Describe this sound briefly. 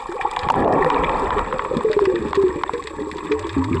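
Underwater sound through a camera held below the sea surface.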